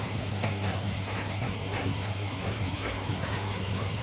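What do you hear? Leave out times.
Steady low electric hum and running noise of a mandarin sorting machine's motors and roller conveyor, with a few light knocks scattered through.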